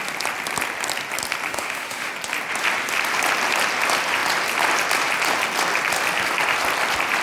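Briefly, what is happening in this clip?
A large audience applauding.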